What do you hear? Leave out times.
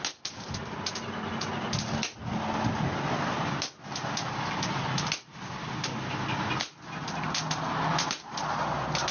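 Hand hammer forging a red-hot piece of tractor disc plough steel held in tongs on an anvil: sharp metallic blows at an irregular pace, some ringing briefly, over a steady background noise.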